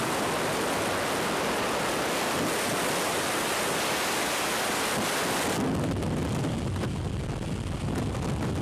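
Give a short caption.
Loud wind rushing over the camera's microphone in a skydive. It starts in the slipstream at the jump plane's open door.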